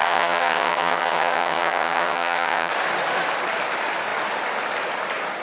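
Large audience applauding after a joke, the applause slowly dying away.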